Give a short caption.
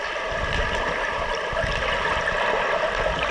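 Underwater ambience of a swimming pool picked up by a submerged camera: a steady watery hiss and gurgle with several steady tones running through it and occasional faint clicks.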